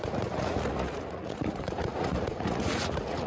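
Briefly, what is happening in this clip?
Firecrackers going off.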